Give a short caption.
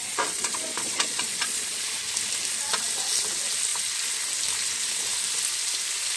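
Diced pumpkin sizzling steadily in hot ghee in a steel kadhai as it is stirred, with metal clinks and scrapes of the ladle.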